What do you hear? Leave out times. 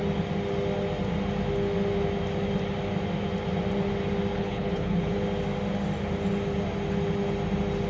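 Steady machine hum with a few steady tones, unchanging throughout.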